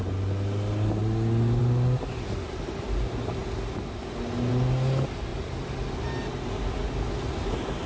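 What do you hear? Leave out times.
A Suzuki car's engine, heard from inside the cabin, rising in pitch as the car accelerates.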